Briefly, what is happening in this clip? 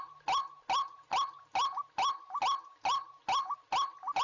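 White-breasted waterhen (ruak-ruak) calling.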